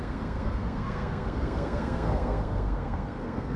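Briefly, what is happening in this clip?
Street traffic.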